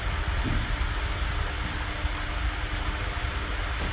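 Steady background noise of a small room picked up by the microphone: a low rumble and hiss with a faint steady hum, and no distinct events.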